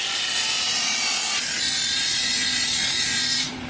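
Steel sword blade ground against a hard, coarse grinding wheel, a steady hissing grind with heavy metal removal at the first finishing stage. It drops away suddenly near the end.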